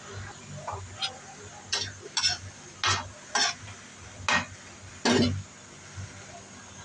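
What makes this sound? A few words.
spatula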